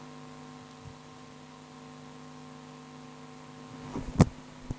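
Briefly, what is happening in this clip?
Steady electrical hum.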